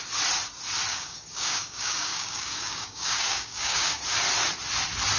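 Paint roller on an extension pole being rolled up and down a plastered wall, a run of short swishing strokes at about two a second.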